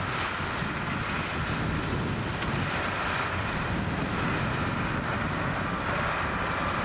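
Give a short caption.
Ford 7840 tractor's six-cylinder diesel engine running steadily under load, powering a Vicon MP800 big square baler through the PTO, with the baler's mechanism working as it picks up and packs straw.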